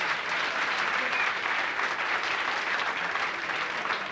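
Club audience applauding steadily after a joke's punchline.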